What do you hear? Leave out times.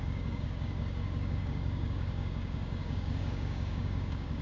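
Ford F-250 Super Duty pickup's diesel engine idling steadily, left running to let exhaust-gas and transmission temperatures come down after heavy hauling before shutdown.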